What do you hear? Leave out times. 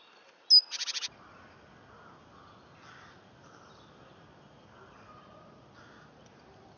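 Small songbirds chirping and calling.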